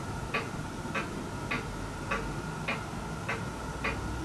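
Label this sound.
ticking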